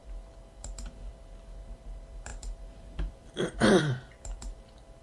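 Scattered sharp clicks of a computer mouse, single and in pairs. About three and a half seconds in comes a short falling vocal 'hmm'.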